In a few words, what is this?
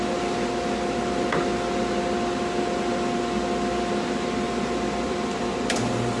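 vacuum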